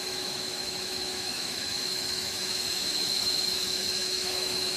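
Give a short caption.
Plastic chain-wrapping extrusion line running steadily: a continuous machine hum with a steady high whine over it.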